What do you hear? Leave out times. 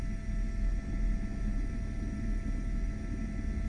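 Airbus H125 helicopter in a hover heard from inside the cockpit: a steady low rotor and turbine drone with a few constant high whine tones over it.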